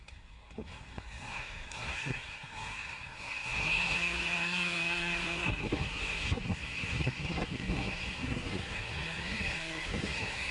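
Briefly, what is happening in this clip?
Chainsaw cutting into the trunk of a large dead poplar, its engine pitch dipping and rising over and over as the chain bites and frees under load.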